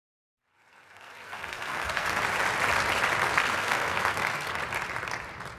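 A concert audience applauding: dense clapping that fades in after a moment of silence, swells and then dies away near the end.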